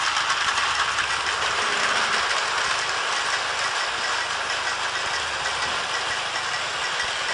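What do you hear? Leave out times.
Battery-powered Tomy Plarail toy trains, among them an E4 Series Shinkansen Max, running on plastic track.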